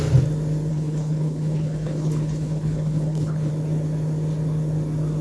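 A steady low hum, with faint chewing and small mouth noises from someone eating an open sandwich, and one soft knock just under half a second in.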